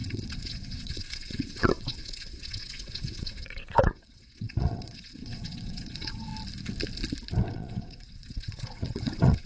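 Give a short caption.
Water sloshing and rushing.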